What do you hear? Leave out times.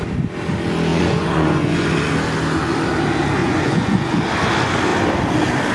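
Airbus A320neo jet engines running loud as the airliner rolls out down the runway after a short landing.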